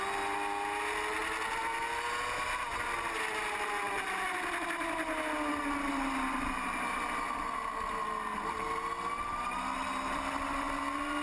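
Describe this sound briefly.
Motorcycle engine heard from an onboard camera, running at speed under steady wind rush. The revs climb, fall away smoothly, climb again.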